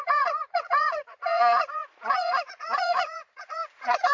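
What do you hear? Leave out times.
Canada goose honks.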